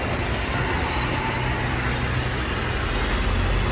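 Steady low rumble of road traffic, with a constant low engine hum underneath.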